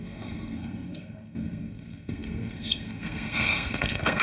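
Hands handling a black plastic stove plug and its small clamp screws: light rattles and scrapes, with one sharp click near the end.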